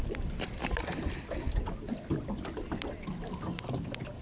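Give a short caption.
Scattered clicks and knocks of rod, reel and landing net being handled in a small boat while a hooked bream is brought to the net.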